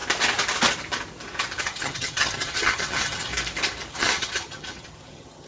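A quick, uneven run of light clicks and rattles from hand tools and small metal parts being handled, dying away about five seconds in.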